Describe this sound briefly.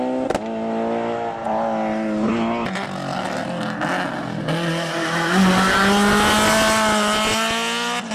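Hillclimb race car engines running at high revs, the pitch climbing under acceleration and dropping sharply at each gear change or lift off the throttle.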